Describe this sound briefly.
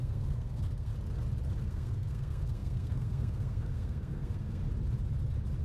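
Triple Mercury 1350 engines of a Fountain 47 powerboat running at a steady speed: a low, even rumble that neither rises nor falls.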